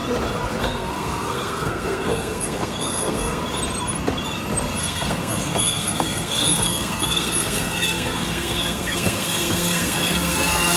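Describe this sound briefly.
G-scale model freight cars rolling past on outdoor track: a steady rumble of metal wheels on rail with a few sharp clicks, as over rail joints.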